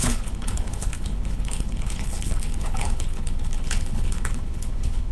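Foil wrapper of a Pokémon card booster pack crinkling as it is held open and the cards are pulled out: a run of short crackles, the sharpest about a third of a second in.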